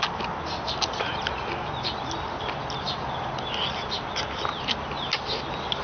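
Blood cockle shells being handled and prised open by hand, giving a few sharp clicks, the loudest about a third of half a second in and near the end, between quiet sounds of eating the cockle meat.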